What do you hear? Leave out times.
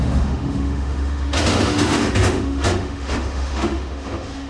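Front-loading garbage truck running at a steady idle.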